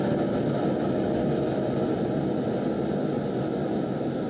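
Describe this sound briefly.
Hoover Discovery bagless cylinder vacuum cleaner's motor running with its hose sealed by a water-lift gauge, pulling about 120 inches of water.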